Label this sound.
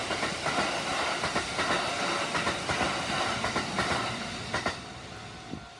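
train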